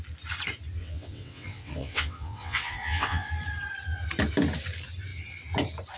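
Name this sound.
rooster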